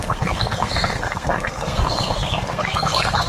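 Chicken curry bubbling at a simmer in an aluminium kadai, a dense run of quick, irregular little pops over a steady low rumble; the curry is at its final boil with garam masala just stirred in.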